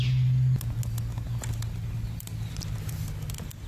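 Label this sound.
campfire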